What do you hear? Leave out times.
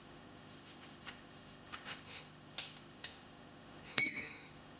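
Metal clinks and light taps of blacksmith's tongs and the forged steel bottle opener against the anvil while the piece is rubbed down with beeswax.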